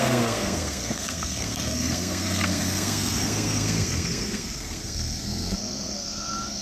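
A Maruti Suzuki Baleno hatchback's engine revving as the car pulls past close by, then running steadily as it drives away. The sound drops lower about five and a half seconds in.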